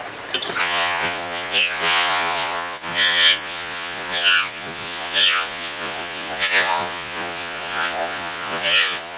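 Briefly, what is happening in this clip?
Pork pieces frying in a black iron kadai over a wood fire, a steady crackling hiss.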